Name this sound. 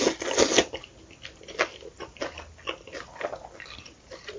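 noodle slurping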